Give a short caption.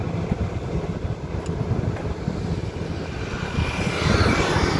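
Road traffic passing close by.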